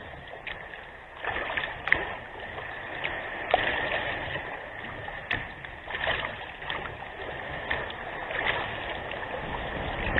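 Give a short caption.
Sea kayak being paddled.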